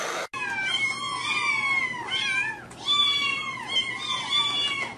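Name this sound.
hair dryer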